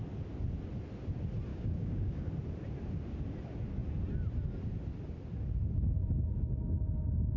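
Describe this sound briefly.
Wind buffeting the microphone over the steady wash of surf on the shore.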